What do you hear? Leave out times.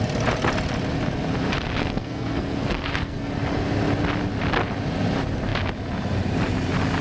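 Vehicle noise on the move, with wind buffeting the microphone: a steady motor hum with whines that rise and fall in pitch, and scattered short knocks and clicks.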